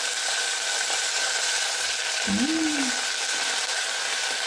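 Ground beef sizzling steadily as it fries in a saucepan on an electric hot plate. About two and a half seconds in there is a short hummed "mm" that rises and then falls in pitch.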